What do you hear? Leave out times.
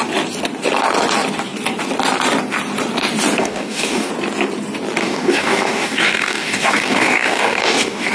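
Old varnished painted canvas being cut and torn by hand: an irregular run of crackling, ripping and snipping noises with many sharp clicks.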